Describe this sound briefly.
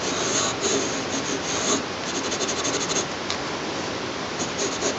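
Pencil shading on paper: quick back-and-forth hatching strokes in several runs, with short pauses between them.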